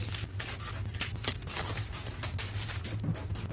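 Plastic packaging bag crinkling and rustling as a heavy metal part is worked out of it, with many irregular small crackles.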